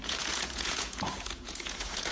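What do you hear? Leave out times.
Plastic mailer bag crinkling and rustling as it is cut open with scissors and pulled apart by hand, irregular and uneven.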